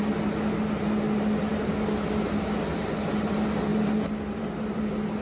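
Steady machine hum with a constant low tone over a background hiss; the hiss lessens about four seconds in.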